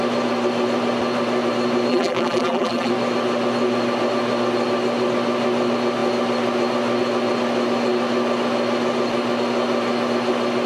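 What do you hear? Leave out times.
Metal lathe running at a steady speed with a constant motor and drive hum while turning a taper on a copper rod held in a collet chuck.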